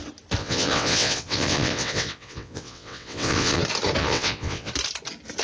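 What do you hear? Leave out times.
Plastic mailer bag crinkling and rustling in irregular bursts as hands tear it open and pull a cardboard shoe box out of it.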